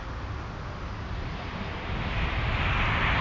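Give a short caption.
Wind buffeting the microphone over low road rumble from a car being driven in traffic.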